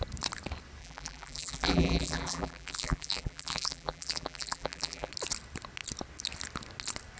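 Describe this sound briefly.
Close-miked ASMR mouth sounds.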